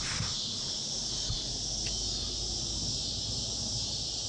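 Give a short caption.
Steady, high-pitched chorus of insects, slightly pulsing.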